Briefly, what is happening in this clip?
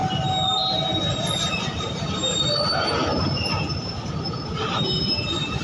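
Indian Railways freight train of covered box wagons rolling past: a steady low rumble of wheels on rail, with thin high wheel squeals coming and going.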